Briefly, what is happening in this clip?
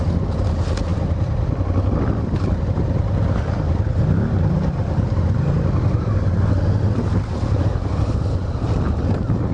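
Honda Africa Twin's parallel-twin engine running at slow trail speed, its pitch rising and falling a few times as the throttle is opened and closed, with wind noise on the microphone and a few sharp knocks.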